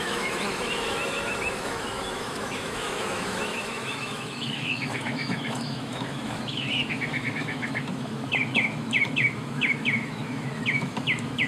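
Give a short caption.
Honeybee colony buzzing in a steady hum, with birds singing over it.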